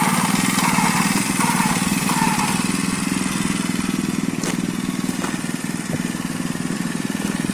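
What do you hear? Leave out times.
Small gasoline engine of a walk-behind airless line-striping machine running steadily.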